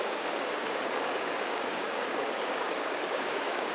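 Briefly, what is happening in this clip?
Shallow rocky stream running steadily, water rippling and splashing over stones in a small riffle.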